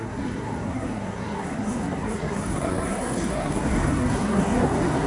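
A steady rumbling noise that grows gradually louder, with faint, steady, high-pitched whine tones above it. A marker writes faintly on a whiteboard.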